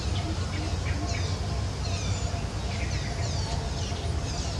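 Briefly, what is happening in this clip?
Birds chirping.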